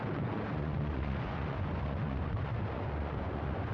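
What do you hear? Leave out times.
Steady, dense rumbling roar of battle noise on an old newsreel soundtrack: a continuous wash with no separate shots or blasts standing out.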